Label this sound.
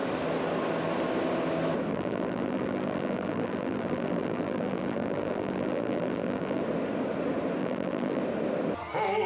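ambient noise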